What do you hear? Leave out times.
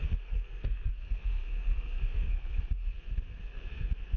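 Heavy wind buffeting the microphone of a drift trike rolling fast downhill, under a steady scraping hiss from its hard plastic rear wheels sliding on asphalt that swells and fades through the bends.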